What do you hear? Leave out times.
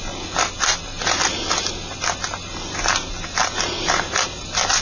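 Plastic Rubik's cube being turned fast by hand: a run of quick clicks and clacks as its layers snap round, the final turns of a timed solve.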